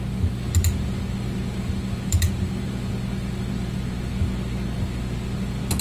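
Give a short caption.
Short, sharp clicks, several in quick pairs, scattered irregularly over a steady low hum.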